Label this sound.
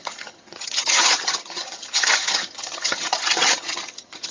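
card pack wrapper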